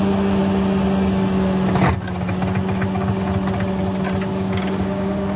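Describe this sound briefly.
Ditch Witch SK1550 mini skid steer running steadily with a constant hum while its saw trencher attachment cuts a trench through field turf and soil.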